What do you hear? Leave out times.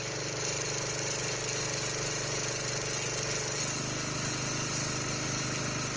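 Pressure washer driving an MTM foam cannon that sprays thick car-wash foam. A few light clicks.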